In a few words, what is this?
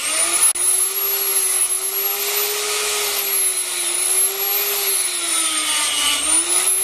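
die grinder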